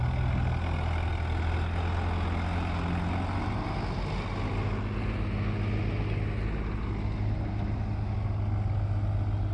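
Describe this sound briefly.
The diesel engines of a Swaraj 744 FE tractor and a JCB backhoe loader run hard under load as the loader's bucket pushes the soil-laden trolley out of the mud.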